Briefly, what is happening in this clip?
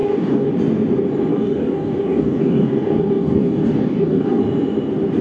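Madrid Metro Serie 8000 train pulling out of an underground station.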